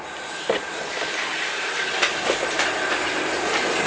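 A steady hiss that grows slowly louder, with a few faint knocks.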